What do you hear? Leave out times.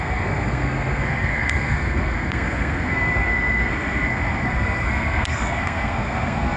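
Steady low outdoor rumble.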